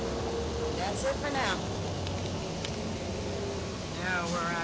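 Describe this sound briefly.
City bus running along the road, heard from inside the passenger cabin: a loud, steady low drone of engine and road noise.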